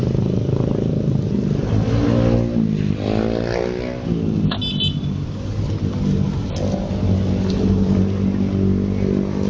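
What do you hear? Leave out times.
Motorcycle engines running at idle.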